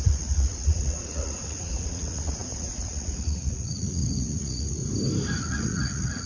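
A steady, faint chorus of crickets and other insects. Low rumble and a few knocks come from the phone being handled. Near the end a rapid pulsing call joins in.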